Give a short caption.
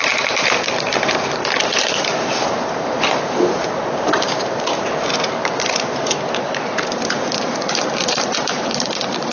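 Plastic seasoning sachets for a cup of instant noodles being torn open and squeezed out.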